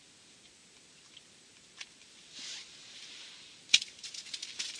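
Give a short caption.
Rustling of a winter jacket sleeve and small handling clicks as the angler moves close to the microphone.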